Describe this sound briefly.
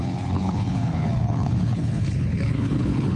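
Several small single-cylinder motorcycles running together at idle in a crowd, a steady loud engine drone, with men's voices over it.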